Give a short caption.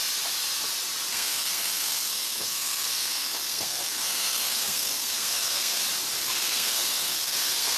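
Steam locomotive's cylinder drain cocks blowing steam in a loud, steady hiss as the engine pulls away. The hiss starts suddenly, with faint regular ticks under it.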